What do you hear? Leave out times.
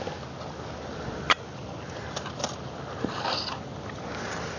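Camp cookware being handled.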